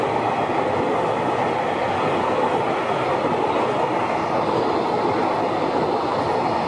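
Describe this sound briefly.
Container wagons of a JR Freight train rolling past close by: a steady rumble and rattle of wheels on rail.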